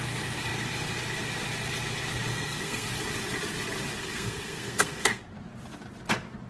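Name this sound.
food processor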